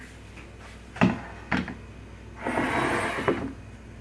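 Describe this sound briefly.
Kitchen handling sounds on a hard countertop.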